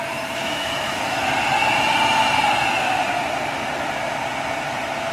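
Cooling fans of a Dell PowerEdge M1000E blade enclosure spinning up just after power-on: a steady rush of air with a whine that climbs in pitch and loudness, peaks about two seconds in, then eases back a little.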